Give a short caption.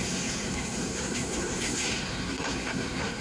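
Hot-air SMD rework station blowing through its nozzle onto a circuit board: a hiss of air that comes and goes, over a steady low hum, with a few sharp clicks.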